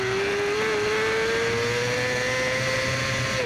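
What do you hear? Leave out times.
Winged dirt-track sprint car's V8 engine heard on board at racing speed, under wind noise.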